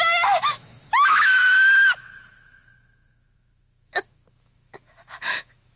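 A girl's voice shouts "Hoshimaru!" with a rising pitch, then a loud, high scream held for about a second that trails away. Near silence follows, broken by a few short soft clicks.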